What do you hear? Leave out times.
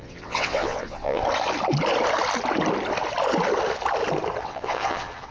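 Shallow river water splashing and sloshing as an Alaskan Malamute wades through it, in several bouts with quieter trickling between.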